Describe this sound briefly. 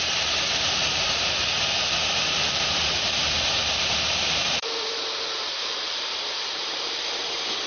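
Drill running steadily as its bit cuts out a blown-out spark plug hole in the aluminum cylinder head of a 5.4-liter two-valve Ford Triton engine, boring it for a thread repair insert.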